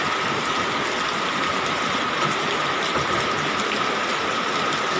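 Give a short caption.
Steady noise of rain and rushing floodwater, with a faint high thin tone running through it.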